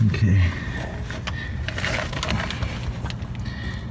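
Rustling and scraping with a few light clicks as a person shifts into position on his back under a car while handling the phone that films, busiest about two seconds in.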